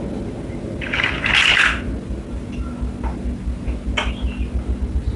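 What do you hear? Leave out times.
Plastic building bricks clicking and clattering as they are handled.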